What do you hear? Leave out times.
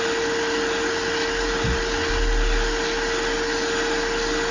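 Scattered small clicks and taps.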